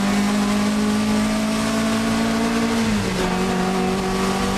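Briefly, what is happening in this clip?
Alfa Romeo 1750 GTV's twin-cam four-cylinder engine at racing speed, heard from inside the cabin.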